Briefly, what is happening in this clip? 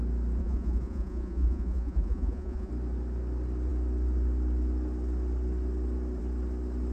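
Motorboat engine running steadily at cruising speed.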